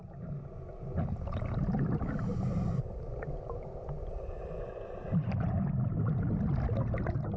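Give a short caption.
Scuba diver breathing through a regulator underwater: a hissing inhale with a faint whistle.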